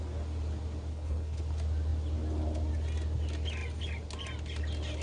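A steady low rumble with faint distant voices, and a small bird chirping in a quick run of short high notes from about three seconds in.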